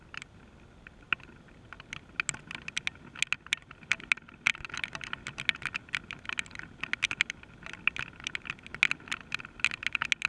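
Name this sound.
rain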